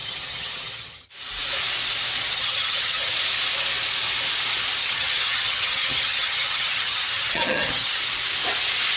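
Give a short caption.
Shrimp and diced bell peppers sizzling in a frying pan, a steady hiss.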